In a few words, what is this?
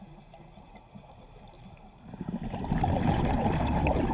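scuba bubbles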